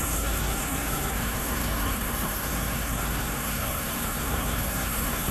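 Steady low mechanical hum, even throughout, with no distinct knocks or clicks.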